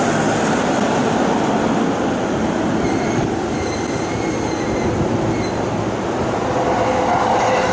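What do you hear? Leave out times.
Chuo-Sobu local line electric commuter train pulling into the platform and braking to a stop, its motor whine falling slowly in pitch as it slows, over wheel and rail noise. Wind buffets the microphone.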